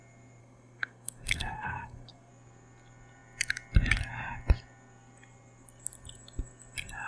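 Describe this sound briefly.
Close-up ASMR mouth sounds and breathy, unintelligible whispering with the lips right at a microphone.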